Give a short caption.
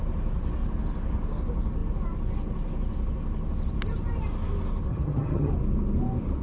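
Car engine and road rumble heard while driving, a steady low drone with the engine note rising and falling slowly as the car speeds up and slows.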